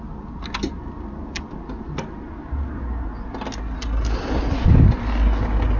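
Irregular sharp clicks and a jangle of keys as the 1995 Ducati 748SP's ignition is tried and the bike fails to start, a fault later cured by wiggling its cables, so a poor electrical connection. A low rumble builds from about halfway through.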